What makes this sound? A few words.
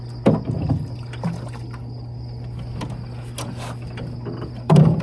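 boat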